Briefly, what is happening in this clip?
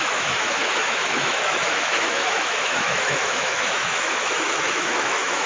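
Floodwater rushing steadily through a submerged street, a constant, unbroken hiss of moving water.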